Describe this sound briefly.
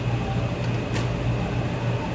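Steady low mechanical hum of kitchen equipment, with a few light clinks of a metal spoon against a stainless steel bowl.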